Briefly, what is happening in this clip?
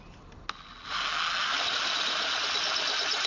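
Cordless drill with a 1/4-inch bit drilling out the threads of the two license-plate bolt holes, making a high squeal.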